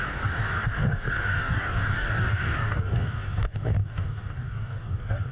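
Wind rushing over an action camera's microphone under an open parachute canopy: a steady low rumble with a hiss above it, and a few short knocks in the middle.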